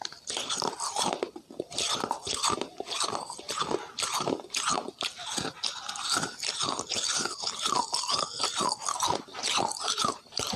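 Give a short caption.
Close-miked crunching and chewing: a person biting and chewing something hard and crumbly, with many sharp crackly bites.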